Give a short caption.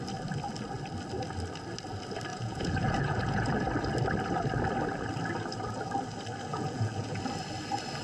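Scuba diver's exhaled bubbles heard underwater.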